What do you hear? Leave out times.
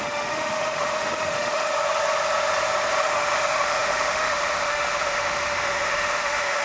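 Tractor engine running steadily under load while pulling a 4.5 m Agricola seed drill, with a steady whine over a low rumble.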